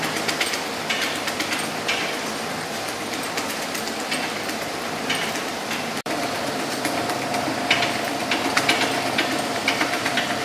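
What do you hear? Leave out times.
Factory roll cutter and its conveyor belt running while slicing squid.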